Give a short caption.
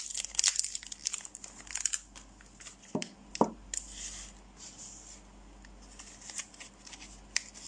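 Soap-bar wrappers crinkling and tearing as they are opened by hand, in several bursts, with a few short soft knocks in between.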